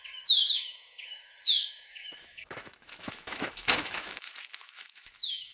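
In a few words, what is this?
bird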